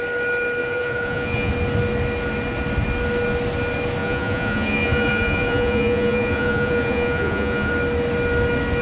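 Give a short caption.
Model 2 mechanical outdoor warning siren sounding one steady tone for its monthly first-Tuesday test, swelling and fading slightly.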